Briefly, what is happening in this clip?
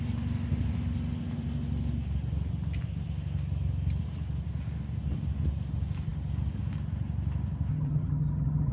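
2017 Volkswagen Jetta 1.8 TSI turbocharged four-cylinder idling with its muffler deleted: a steady low exhaust rumble.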